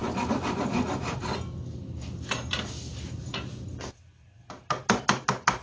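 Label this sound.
hand saw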